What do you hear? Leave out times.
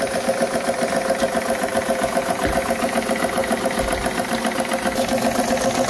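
1952 Jensen 50 toy steam engine running steadily, its small cylinder and flywheel mechanism clattering in a fast, even beat.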